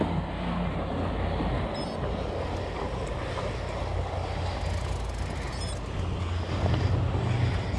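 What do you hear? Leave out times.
Mountain bike ridden over a dirt and stone trail: tyre noise and the rattle of the bike over bumps.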